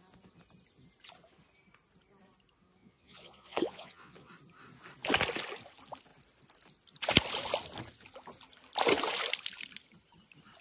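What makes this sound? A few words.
kayak paddle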